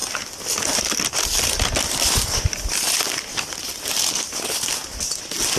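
Footsteps through fallen leaves and low undergrowth: an uneven run of crunches, rustles and crackles.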